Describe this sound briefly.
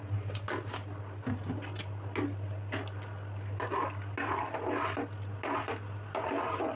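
A steel ladle clinking and scraping against an aluminium pressure cooker pot as rice, vegetables and water are stirred, with many sharp metal clinks throughout.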